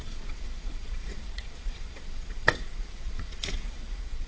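Machete chopping at tree branches: scattered sharp clicks and knocks, the two loudest about two and a half and three and a half seconds in, over a steady low rumble.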